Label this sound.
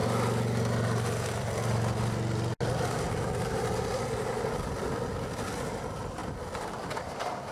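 skateboard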